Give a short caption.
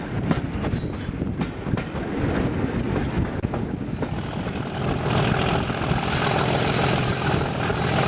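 Preserved British Rail mainline diesel locomotive working hard under power as it hauls the train away, heard from an open carriage window.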